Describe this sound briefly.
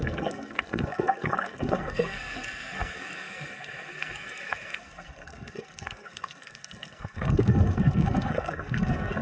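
Bubbling and rushing water heard underwater through an action camera's housing.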